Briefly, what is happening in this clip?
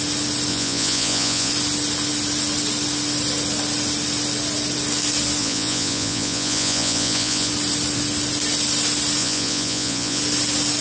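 Raw prawns frying in shallow oil on a flat pan.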